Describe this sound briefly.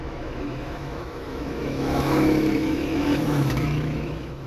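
Road traffic heard from a car standing in a traffic queue: a steady low engine hum.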